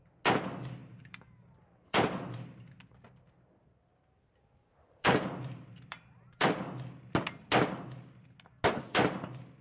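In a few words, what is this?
rifle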